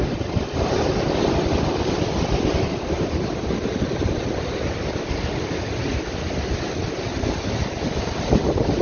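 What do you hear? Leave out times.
Ocean surf breaking and washing up a sand beach in a steady rushing noise.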